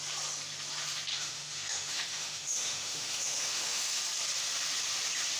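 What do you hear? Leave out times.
Wet spice masala sizzling in an aluminium kadai while a spatula stirs and scrapes through it, with a few sharp knocks of the spatula on the pan.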